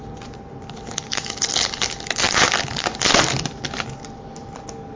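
A foil pack of 2018 Topps Chrome baseball cards being torn open by hand, its wrapper crinkling. A run of rips and crinkles starts about half a second in, with the two loudest near the middle, then it goes quiet.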